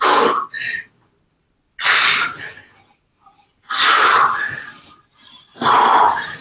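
A man's sharp breaths out under exertion, about four of them, roughly one every two seconds, one with each repetition of a side-plank arm rotation.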